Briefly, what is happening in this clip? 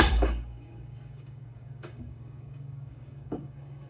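Metal knocks and clanks from wrenching a front strut bolt loose, with a 17 mm combination wrench held on the nut.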